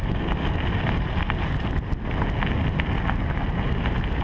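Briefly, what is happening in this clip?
Steady wind buffeting on a moving action camera's microphone during a mountain-bike ride, mixed with the rolling noise of the bike's tyres on gravel and dirt trail.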